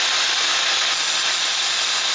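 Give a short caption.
Small, low-powered angle grinder with a thin 2 mm cutting disc running at full speed, a steel kitchen knife's edge held against the disc and being ground with a steady hiss.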